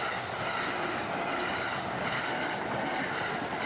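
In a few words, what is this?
level crossing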